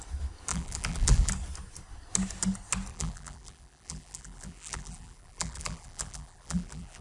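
Computer keyboard being typed on in quick, irregular runs of keystrokes, with a short lull about three and a half seconds in.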